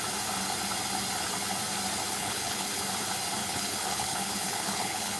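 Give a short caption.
Hoover Dynamic Delicate 40 washing machine filling with water: a steady hiss of water running in, over a low steady hum.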